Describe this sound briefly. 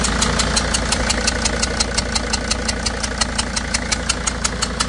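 Mercedes T1N Sprinter diesel engine idling.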